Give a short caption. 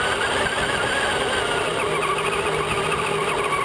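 Electric radio-controlled truck's motor and gears whining, the pitch rising and falling with the throttle.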